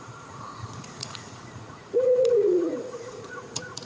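A single hooting animal call at night: it starts abruptly on a held, fairly low note with a second, falling tone beneath it, and fades over about a second and a half. A few faint sharp clicks fall around it.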